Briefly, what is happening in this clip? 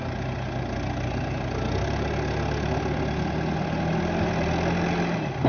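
Diesel engine of a 1998 L&T Case backhoe loader running as the machine pushes and scoops soil with its front bucket. The engine note steps up and down in pitch several times.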